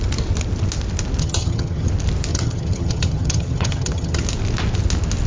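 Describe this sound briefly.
Wood fire crackling: irregular sharp pops and snaps from the burning logs over a steady low rumble.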